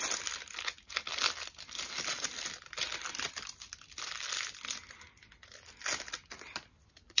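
Plastic packaging crinkling and rustling as makeup brushes are unwrapped by hand: irregular crackles, dense at first, thinning out and quieter over the last couple of seconds.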